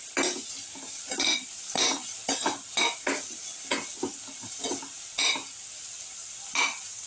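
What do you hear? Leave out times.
Sliced shallots hitting hot ghee in a stainless steel pan and sizzling steadily.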